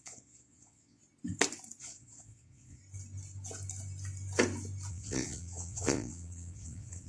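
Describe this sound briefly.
A steady low hum with scattered clinks and knocks around an oven holding a cake pan on its wire rack.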